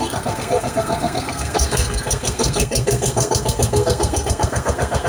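Tractor engine running with a steady chug, growing louder and heavier about one and a half seconds in.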